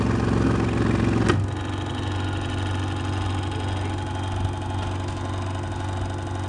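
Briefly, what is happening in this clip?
Craftsman scroll saw running with a steady motor hum.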